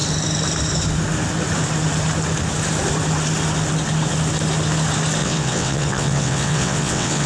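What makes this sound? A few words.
motorboat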